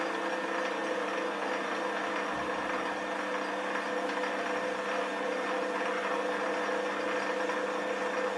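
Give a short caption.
Metal lathe running steadily while a twist drill in the tailstock chuck bores into the spinning workpiece: an even machine hum made of several steady tones.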